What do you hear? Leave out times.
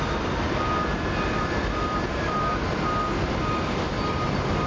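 Boeing 777-300 jet engines at takeoff thrust during the takeoff roll: a loud, steady rush of engine noise with a whining fan tone over it.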